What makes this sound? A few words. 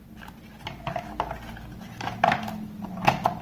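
printer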